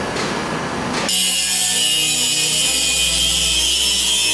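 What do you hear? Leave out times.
A dense, steady machine rumble.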